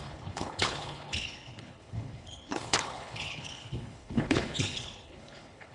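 A squash ball being struck by rackets and smacking the walls during a rally, in sharp, separate cracks a second or two apart. Short high squeaks of court shoes come between some of the shots.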